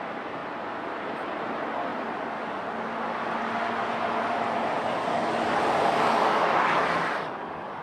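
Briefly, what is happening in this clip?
Freeway traffic: a steady road noise of passing vehicles that swells and falls in waves as cars go by, several swells dropping off suddenly.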